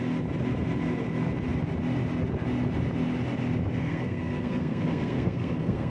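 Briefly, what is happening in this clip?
Speedboat engine running steadily at cruising speed, heard from on board, with wind and water rushing past the hull.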